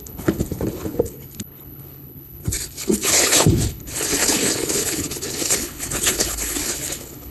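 Clear protective plastic film being peeled off an acrylic display case and crinkling as it is pulled free and bunched up. A few light clicks come first, then steady crackling from about two and a half seconds in, loudest just after that, with a couple of sharp knocks near the end.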